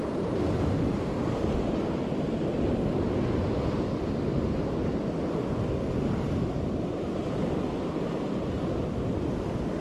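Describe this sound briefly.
Ocean surf breaking and washing over a rocky reef in a steady rush, with wind rumbling on the microphone.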